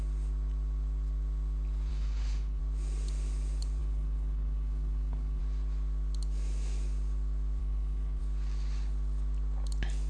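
Steady low electrical hum, with a few faint clicks from a computer keyboard and mouse.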